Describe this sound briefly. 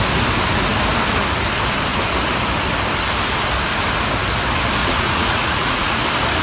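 Small waves breaking and washing onto a sandy shore: a steady rushing noise, with wind rumbling on the microphone underneath.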